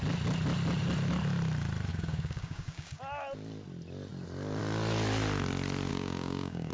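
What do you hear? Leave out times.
Honda CRF110 pit bike's small four-stroke single-cylinder engine revving hard. Its pitch climbs and drops again and again as it accelerates and shifts, in five or six loud swells that fade between passes.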